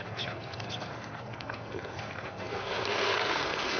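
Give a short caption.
Pigs feeding from rubber pans, with small chewing and rooting clicks.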